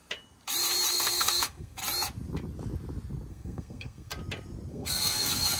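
Grease gun pumping grease into a grease fitting in three bursts: one of about a second, a short one right after, and another near the end.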